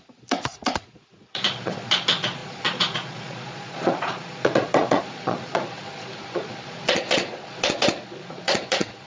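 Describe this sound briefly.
Electric drill driving screws into pine.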